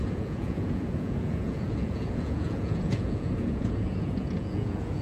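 Two diesel-hauled trains behind ALCo-type diesel locomotives, a WDG-3A and a WDM-3D, running side by side, giving a steady low rumble of engines and wheels on the track. A single faint click comes about three seconds in.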